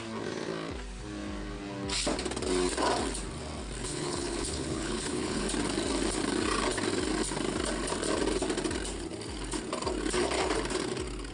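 Two Beyblade Burst spinning tops whirring on the floor of a clear plastic stadium, with frequent sharp clacks as they collide. Near the end one top winds down and stops spinning: a spin finish.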